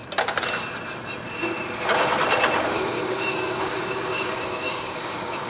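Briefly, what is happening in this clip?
A few sharp clanks.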